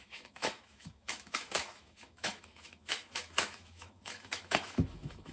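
Tarot cards shuffled by hand: an irregular patter of short card clicks and flicks, with two louder knocks near the end.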